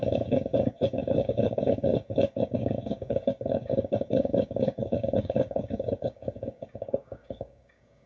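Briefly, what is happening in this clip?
Swan Teasmade's kettle at a full boil: a loud rushing, bubbling sound that turns into irregular spluttering and gurgling.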